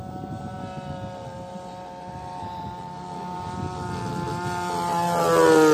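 Radio-controlled Corsair model airplane's motor and propeller giving a steady whine that grows louder as the plane comes in, then drops in pitch as it passes close about five and a half seconds in.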